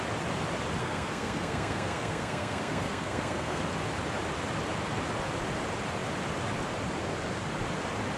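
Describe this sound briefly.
Fast-flowing mountain creek rushing over rocks and a small cascade: a steady, even rush of water.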